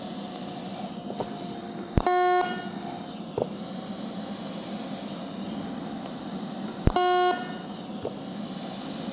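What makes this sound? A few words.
TIG welding arc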